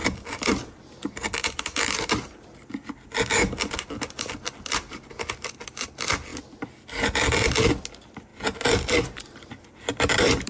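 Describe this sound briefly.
Hand gouge paring wood from a fiddle plate.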